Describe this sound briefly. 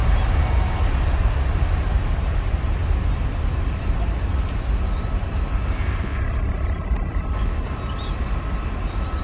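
Boeing 737 jet engines at takeoff power: a deep, steady rumble that fades gradually as the airliner rolls away down the runway. A fast, high chirping runs through it.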